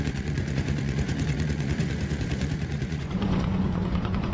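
Small boat engine running steadily with a rapid, even exhaust beat; its sound shifts slightly a little past three seconds in.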